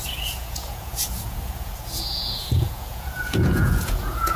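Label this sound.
birds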